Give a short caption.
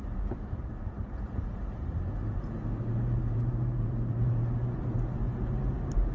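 Car engine and tyre noise heard from inside the cabin while driving, a steady low rumble.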